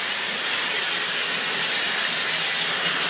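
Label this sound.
toy train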